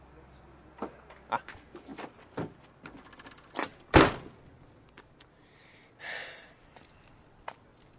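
A car's central locking worked by its remote key: a few light clicks, a short buzzing rattle of the lock actuators about three seconds in, then a single loud thunk a second later, the loudest sound here.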